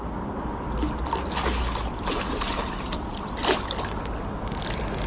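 A hooked pike splashing and thrashing in the shallow water at the bank, in several irregular bursts of splashing, most of them in the middle stretch.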